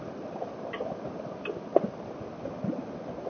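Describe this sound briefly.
Honda NC700X motorcycle ridden slowly on a gravel road: a low, uneven rumble of the parallel-twin engine and tyres on gravel, with a few sharp clicks.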